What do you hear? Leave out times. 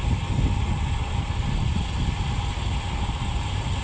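Elite ENT 50mm disc wheel's rear freehub buzzing steadily while the road bike coasts downhill at about 40 km/h, under heavy wind rush and tyre noise.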